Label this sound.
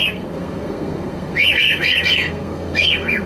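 cockatiel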